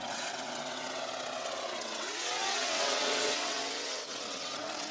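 Lifted mud-bog pickup's engine revving hard as the truck accelerates on huge mud tires through the mud pit. The pitch climbs about two seconds in, is loudest for the next second or so, then drops back near the end.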